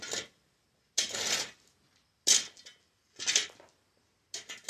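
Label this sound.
shovel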